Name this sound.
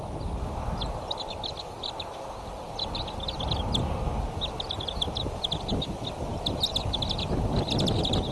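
eaglet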